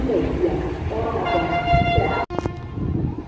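Train rumbling along beside the platform, then a locomotive horn sounds one steady blast of about a second. The horn is cut off abruptly by an edit, after which only wind on the microphone remains.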